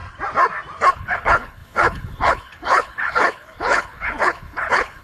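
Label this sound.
dog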